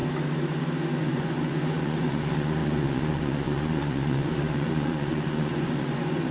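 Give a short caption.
A steady mechanical hum, like a fan or small motor running.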